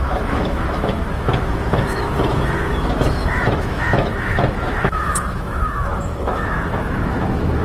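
Crows cawing, a string of short harsh calls, with a few sharp knocks between them.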